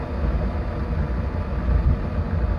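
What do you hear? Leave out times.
Sunbeam Morning Frost KE6200 glass electric kettle boiling, the water rumbling and bubbling steadily.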